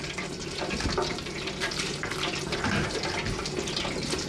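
Chicken deep-frying in hot oil in a T-fal FR8000 electric deep fryer: a steady sizzling hiss scattered with small crackling pops.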